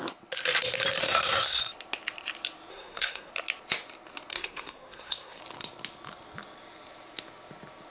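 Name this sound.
kitchen torch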